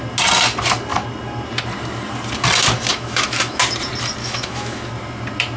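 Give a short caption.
Scattered clicks and clatters of a CD being lifted out of an opened-up Pioneer PD4300 CD player's disc clamp and another disc set in its place, over a steady low hum.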